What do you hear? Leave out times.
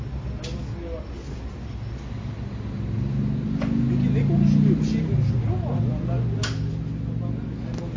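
Indistinct men's voices talking over a steady low hum, with a few sharp clicks.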